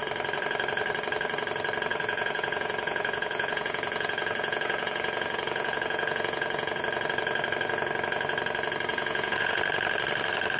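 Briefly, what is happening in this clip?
Böhm HB7 In Line Runner hot-air Stirling engine running on its alcohol burner: a steady, fast mechanical whirr from its pistons and twin flywheels.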